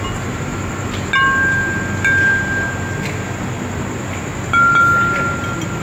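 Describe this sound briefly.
Wind chimes ringing.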